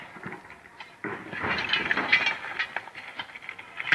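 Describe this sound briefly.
Broken stone clattering and tumbling in irregular bursts as rock is worked loose by hand in a stone quarry, with sharp knocks of a hand tool striking rock.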